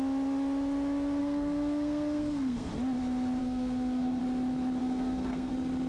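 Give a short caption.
Kawasaki Ninja ZX-25R's 250 cc inline-four running through a Yoshimura R11 exhaust, first holding a steady note at cruise.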